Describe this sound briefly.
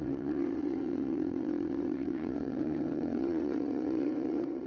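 Sport quad bike's engine running hard at race pace, its revs rising and falling and dipping briefly a few times. Knocks and rattles come from the machine on the rough dirt track.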